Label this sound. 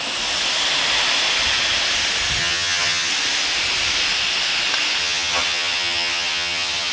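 hiss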